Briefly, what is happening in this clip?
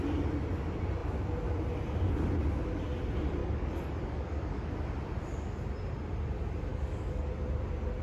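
MTR M-Train electric multiple unit running, heard from inside the carriage: a steady low rumble of wheels and running gear.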